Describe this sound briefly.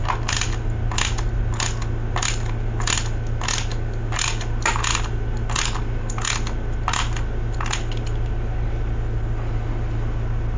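Hand screwdriver driving self-tapping screws into a plastic RC gearbox housing.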